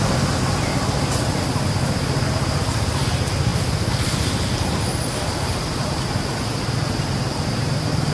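Steady outdoor background noise: a continuous low rumble under a hiss, with a thin, steady high-pitched tone above it.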